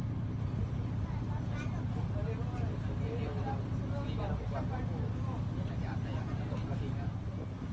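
Engine of a roll-on/roll-off ferry running with a steady low hum, while people talk in the background.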